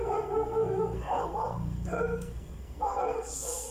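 A dog vocalising: about four drawn-out calls, the first about a second long.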